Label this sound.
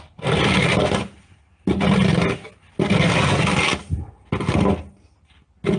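snow shovel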